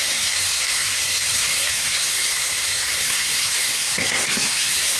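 Boiled potato halves frying in ghee in a kadhai, a steady sizzle. About three and a half seconds in, a spoon knocks and scrapes against the pan several times as they are stirred.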